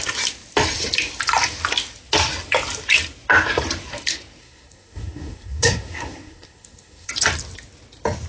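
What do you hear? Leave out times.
Soft, irregular wet splats and clicks from thick, just-cooked mutton and chana dal curry in the pot.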